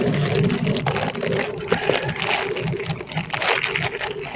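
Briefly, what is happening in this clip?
A small cardboard box being opened by hand: irregular scrapes, clicks and rustles of the flaps and tab.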